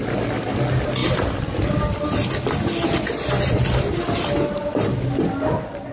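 Metal ladle stirring and scraping through simmering masala in a stainless steel pot, with a few sharp clinks of metal on metal, the loudest about five seconds in, over a low steady hum. The sound cuts off just after six seconds.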